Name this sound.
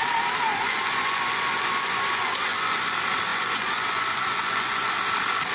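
toy motor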